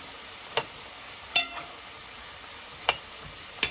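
Potato fries deep-frying in hot oil, a steady sizzle, while a slotted metal spoon stirs them and clinks sharply against the metal pot five times, one clink ringing briefly.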